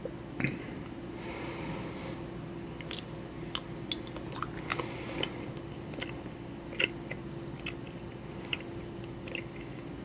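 A person quietly chewing a crayon close to the microphone: irregular soft crunches and small mouth clicks over a faint steady hum.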